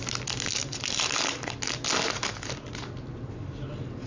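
Foil trading-card pack wrapper crinkling as it is torn open by hand, a run of crackles that dies down after about two and a half seconds.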